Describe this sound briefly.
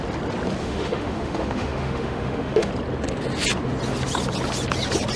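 Steady rush of strong wind on the microphone over river water, with a few sharp clicks and taps.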